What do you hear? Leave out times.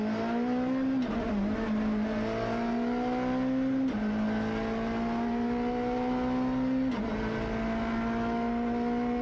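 Citroën C2 R2 rally car's four-cylinder engine heard from inside the cabin under hard acceleration. Its pitch climbs through each gear and drops at every upshift.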